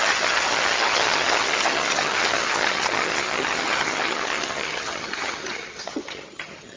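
Theatre audience applauding, the clapping fading away near the end.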